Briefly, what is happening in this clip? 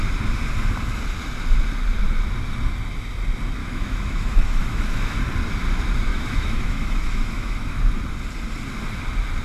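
Stiff onshore wind rumbling on the microphone over surf washing and foaming up the beach, the wash swelling and fading in surges.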